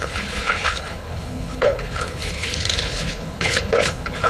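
Spatula scraping thick cake batter out of a plastic mixing bowl into an aluminium tube pan, with a sharp knock about one and a half seconds in and a few more knocks around three and a half seconds in.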